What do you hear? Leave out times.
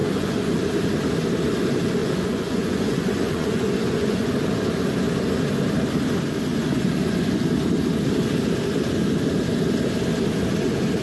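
Forge running hot with its blower forcing air in: a loud steady roar.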